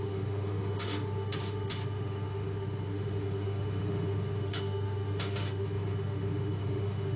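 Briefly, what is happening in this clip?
Metal spatula scraping and clinking against a stainless steel wok while shrimp, onion and scallions are stir-fried, in short scattered strikes. A steady hum with a constant tone runs underneath.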